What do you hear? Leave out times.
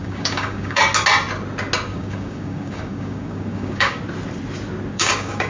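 Small steel studs and nuts clinking against a hand tool and the model Burrell traction engine's cylinder block as the studs are screwed in one by one: irregular short metallic clinks, some in quick runs of several, with pauses between.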